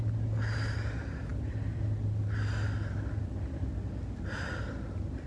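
Three faint, sharp breaths out by a woman, about two seconds apart and each under a second long: she exhales as she lifts on each oblique crunch. A steady low hum lies underneath.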